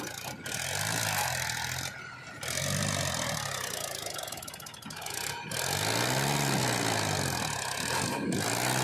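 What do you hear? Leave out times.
Powertrac 434 DS tractor's diesel engine working hard under heavy load, its revs rising and falling again and again as it hauls a trolley full of mud through soft, rutted ground.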